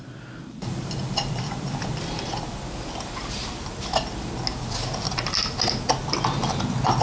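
Light metal clicks and scraping of a small tool prying at the retaining ring that holds the glass lens in a vintage Honda CB175 taillight, over a low steady hum. The ticks are scattered, growing busier near the end.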